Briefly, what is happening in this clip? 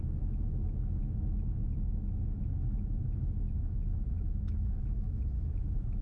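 Steady low rumble of a car running.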